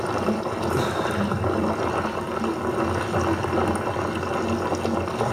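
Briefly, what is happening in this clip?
Steady background noise, an even hiss and low hum with no distinct events.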